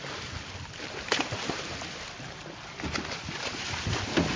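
A hooked marlin thrashing at the surface right beside the boat's hull, with water churning and splashing steadily and a few sharper splashes, the first about a second in.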